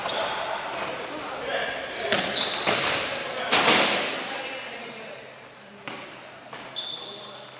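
Futsal ball being kicked and bouncing on a wooden gym floor, with short high squeaks of sneakers and players' shouts. The loudest are two sharp kicks about two and a half and three and a half seconds in, echoing in the hall.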